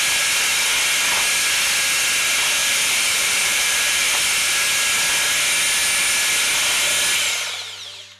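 Electric hand mixer running steadily, its beaters whipping heavy cream and condensed milk in a bowl. The motor is switched off about seven and a half seconds in and its sound dies away quickly.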